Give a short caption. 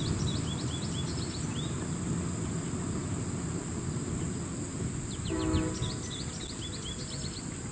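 Steady high insect drone from a summer countryside.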